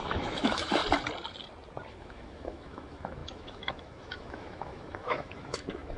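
Stream water sloshing and splashing, with irregular small knocks and splashes that come thicker near the end.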